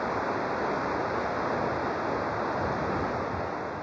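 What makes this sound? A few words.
noise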